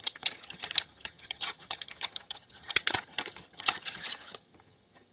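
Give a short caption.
Pink waxed-paper wrapper of a 1985 Garbage Pail Kids pack being torn open and crumpled.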